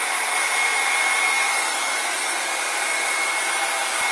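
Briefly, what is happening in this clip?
Black & Decker heat gun blowing steadily, its fan giving an even high whine over the rush of air.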